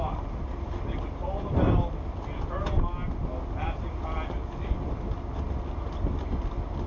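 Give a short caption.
A man's voice speaking, indistinct, over steady wind rumble on the microphone.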